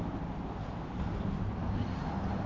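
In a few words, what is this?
engine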